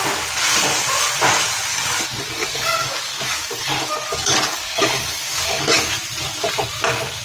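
Metal ladle stirring mashed boiled potatoes through masala frying in a metal kadhai, over a steady sizzle. Sharp clinks of the ladle against the pan come more often in the second half.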